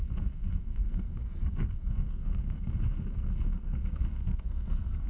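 Wind buffeting the microphone of a camera mounted on a small electric racing kart, over a steady low rumble from the kart running on asphalt, with light rattles.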